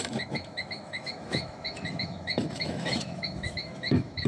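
A knife blade scraping and knocking at old, dried-out glue around a pipe fitting on a plastic water tank, in short strokes that grow louder and come about three a second near the end. A rapid high chirping call repeats in the background.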